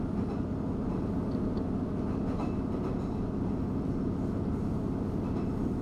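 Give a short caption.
Diesel train running, heard from inside the carriage: a steady rumble of engine and wheels on rails.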